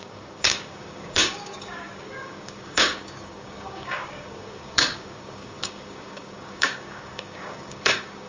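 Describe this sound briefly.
Pliers snipping through a small piece of clear plastic.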